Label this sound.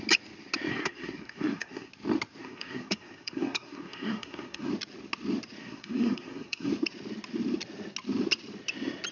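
bow drill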